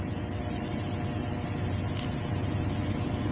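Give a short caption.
Approaching Norfolk Southern diesel locomotives, their engines a steady drone that slowly grows louder.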